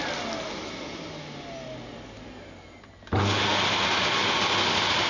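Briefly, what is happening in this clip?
AEG Vampyr Chroma bagged canister vacuum cleaner running at full power on carpet, with a thin whine that rises slowly.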